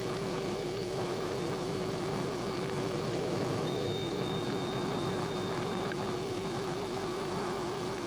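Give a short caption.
Steady engine-like roar with a wavering hum running through it, on a worn old film soundtrack. It stands in for the missile's rocket boosters in flight.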